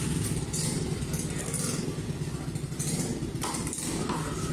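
A cleaver knocking sharply on a wooden chopping block a few times as fish is cut, over a steady low engine-like rumble.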